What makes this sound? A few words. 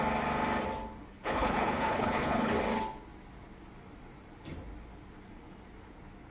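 hydraulic pump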